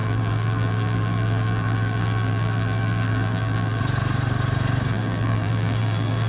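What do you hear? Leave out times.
Quad bike (ATV) engine running steadily, with no revving or change in pitch.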